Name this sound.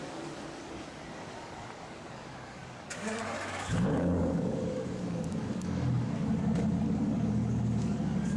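car exhaust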